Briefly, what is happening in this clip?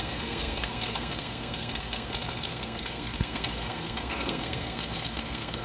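Flux-cored arc welding on carbon steel plate.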